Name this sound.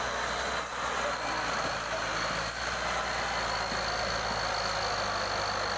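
tractor engine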